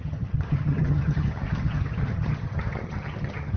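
An audience in a lecture hall applauding with a steady patter of clapping.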